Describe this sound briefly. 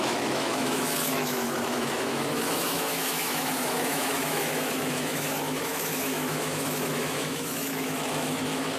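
A pack of modified race cars' V8 engines running at speed on the track, a steady dense engine drone whose pitch wavers slightly up and down as the cars go around.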